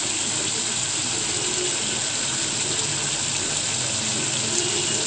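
Thick potato-and-onion curry simmering in a kadhai, a steady bubbling hiss that starts abruptly.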